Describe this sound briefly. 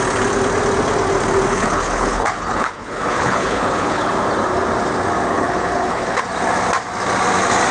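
Cars driving one after another over a railway level crossing, engines running.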